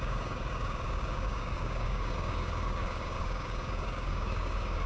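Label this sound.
motorcycle engine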